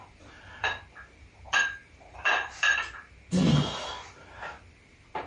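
Plate-loaded 20 kg dumbbells clinking during seated incline bicep curls: about four short metallic clinks with a brief ring, as the plates knock on each rep. Then a strained breath out from the lifter about halfway through, with a few fainter knocks after it.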